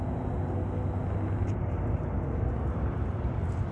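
A steady low rumble of outdoor background noise.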